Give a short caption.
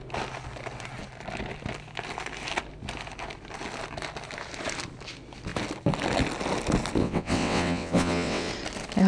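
Clear plastic zip bags of cross-stitch floss and bead packets crinkling as they are handled and moved about, in irregular bursts of rustling.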